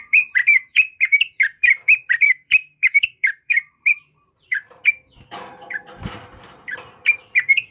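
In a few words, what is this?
bulbul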